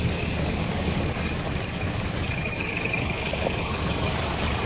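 Torrential rain and hail pouring down in a steady, dense hiss over a strong low rumble.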